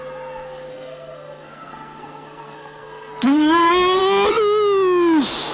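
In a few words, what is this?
human voice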